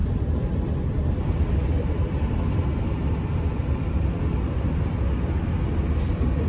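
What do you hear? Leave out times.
Steady low road and engine rumble heard inside the cabin of a vehicle cruising along a highway.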